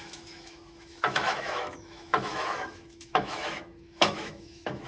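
Seasoning being shaken out of a container over the food in short rasping bursts, five of them about a second apart, over a steady low hum.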